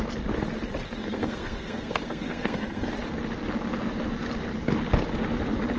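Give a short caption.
Mountain bike ridden over a rocky trail: tyres rolling over rock and gravel.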